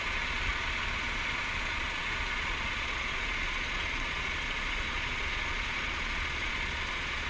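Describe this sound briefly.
Helicopter in cruising flight, heard from inside the cabin: a steady drone of engine and rotor, a constant high whine over a low rumble, unchanging throughout.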